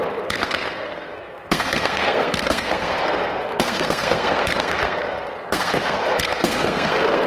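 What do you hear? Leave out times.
Weco Quattro firework compact firing shot after shot: a dense steady hiss with many sharp cracks.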